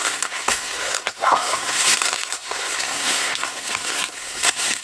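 Small axe chopping branches off a felled tree: a few sharp, irregular knocks, the strongest about a second in, with twigs and brush crackling between them.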